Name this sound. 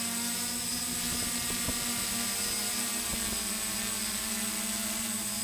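drone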